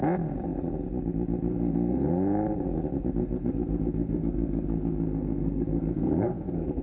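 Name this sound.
motorcycle exhaust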